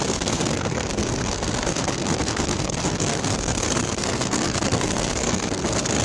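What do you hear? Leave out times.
2019 Suzuki V-Strom 650's V-twin engine running at a steady cruise, heard through heavy, steady wind rush on a helmet-mounted microphone.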